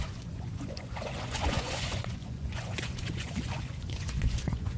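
A hooked largemouth bass thrashing and splashing at the water's surface, with the biggest burst of splashing about one and a half seconds in. Scattered light clicks and a steady low rumble lie underneath.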